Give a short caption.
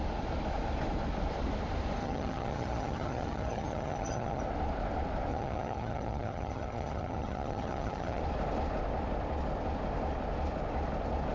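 Diesel locomotive engine running steadily.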